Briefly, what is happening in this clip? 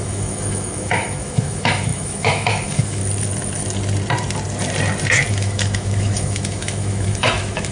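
Dried chillies frying gently in oil in a nonstick pan, with a soft sizzle under irregular sharp clicks as a wooden spatula stirs and knocks against the pan.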